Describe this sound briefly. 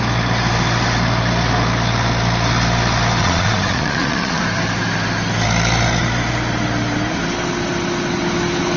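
Tractor diesel engine running hard under load as a loaded trolley is hauled through soft mud.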